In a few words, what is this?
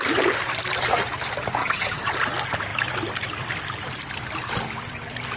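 waves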